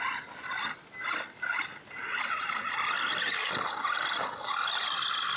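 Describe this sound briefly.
Electric motor and gears of a 1:12 RC buggy whining as it drives over quarry dirt.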